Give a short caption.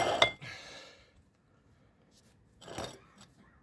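Bursts of rustling, scraping noise with sharp metallic clinks. The loudest set.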